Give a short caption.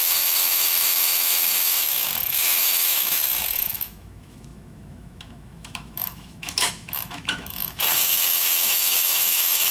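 Ratchet wrench on a long extension spinning out the small intake manifold bolts.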